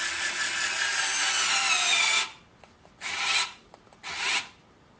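WORX WX240 cordless electric screwdriver driving a Phillips screw into timber on its middle setting, the motor's whine sliding down in pitch as the screw bites. The whine cuts off suddenly about two and a half seconds in as the tool shuts itself down under too much load. Two brief noisy bursts follow.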